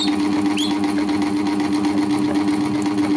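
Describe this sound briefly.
A steady motor-like hum with one constant low pitch runs throughout. Over it come brief, high peeps from ducklings, a dozen or so scattered singly and in short runs of two or three.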